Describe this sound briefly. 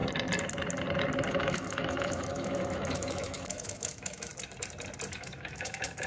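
A line of marbles released all at once, rolling and clattering down a wavy groove cut in a pine wooden track, a dense rattle of many small clicks.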